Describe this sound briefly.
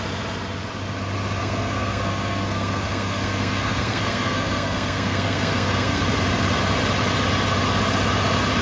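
Heavy diesel engine of road-building machinery running steadily with a deep hum.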